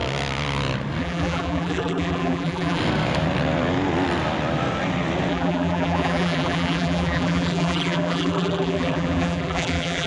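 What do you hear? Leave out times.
Several motocross bikes racing on a dirt track, their engines revving up and down without a break as the riders accelerate, shift and back off.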